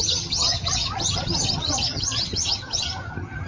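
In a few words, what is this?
bird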